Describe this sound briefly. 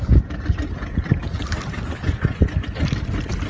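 An outrigger fishing boat's engine idling steadily, with irregular short knocks over it.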